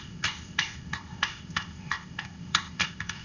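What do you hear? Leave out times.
A metal spoon stirring a flour-and-water slurry in a glass bowl, clinking against the glass in quick, irregular taps.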